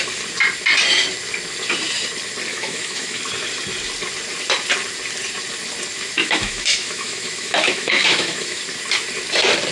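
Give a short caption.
Kitchen worktop handling.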